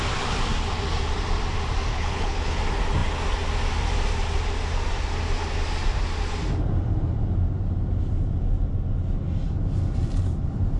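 Steady rush of wind and rain on the microphone with a low rumble beneath. About six and a half seconds in it cuts to the muffled low rumble of a car driving on a wet road, heard from inside the cabin. The wind rush cuts back in near the end.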